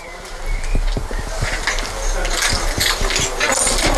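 Outdoor ambience from a moving handheld camcorder's microphone: a low wind rumble with a run of light knocks and clicks, fading in at the start.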